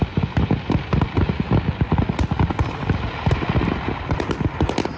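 Aerial fireworks shells bursting in a dense, irregular barrage of loud bangs, several a second, with a low rumble carrying between them.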